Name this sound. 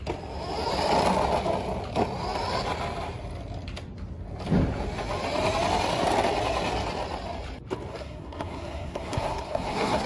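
RC toy car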